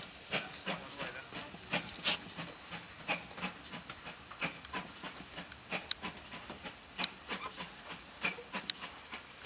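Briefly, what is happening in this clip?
Steam locomotive pulling away, its exhaust beating unevenly over a hiss of steam. A few sharp clicks stand out above it.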